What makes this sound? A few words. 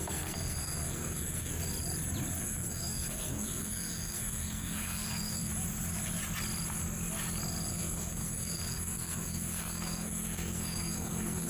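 insects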